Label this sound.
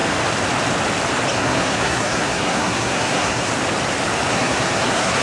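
floodwater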